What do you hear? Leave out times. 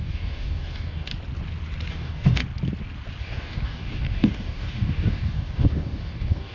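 Wind rumbling on the microphone, with scattered knocks and thumps of a large fish and a fish grip being handled on a plastic floating dock.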